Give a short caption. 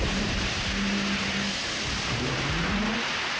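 Stoke Space Hopper 2 test vehicle's rocket engine firing through a hop.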